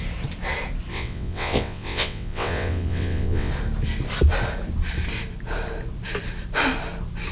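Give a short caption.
A woman's heavy, uneven breathing with gasps.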